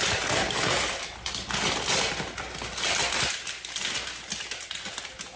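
Gift-wrapping paper crinkling and rustling in short, irregular handfuls as a small wrapped present is handled and unwrapped, dying down toward the end.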